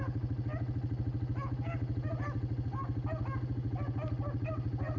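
Several beagles baying on a rabbit's track, short overlapping barks and bawls, over a small engine running steadily close by with an even, fast pulse.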